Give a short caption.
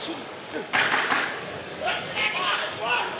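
Boxing hall sound during a bout.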